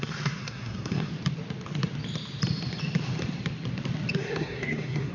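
Basketballs dribbled hard on a hardwood gym floor: quick, uneven bounces of two or more balls at once, roughly five a second.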